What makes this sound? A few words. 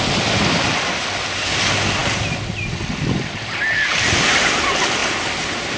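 ocean waves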